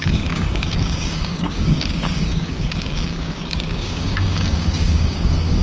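Aerosol spray-paint can hissing steadily as a wide fill is sprayed onto a truck's metal side, with scattered light clicks over a steady low rumble.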